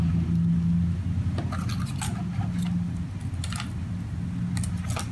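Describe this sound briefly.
Handling noise as hands press photo corners and a photo onto a mat board on a wooden table.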